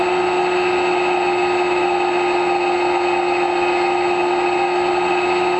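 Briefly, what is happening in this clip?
X-UAV Talon's electric motor and pusher propeller running at a steady throttle in flight: a constant high whine that holds one pitch, with a rushing noise beneath it.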